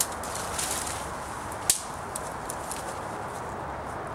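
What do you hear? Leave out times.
Steady outdoor background hiss with a few scattered sharp snaps and rustles, as of footsteps through dry twigs and leaf litter in woodland undergrowth.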